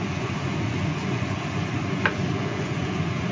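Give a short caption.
Spiced coconut sauce sizzling and bubbling in a nonstick wok over the steady rumble of a gas burner, reducing down. A wooden spatula knocks the pan a couple of times.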